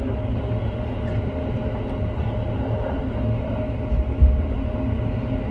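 JR West 321 series electric train running on track, heard from inside the leading car: a steady low rumble of wheels on rail with a steady hum over it. About four and a half seconds in there is a single heavy thump.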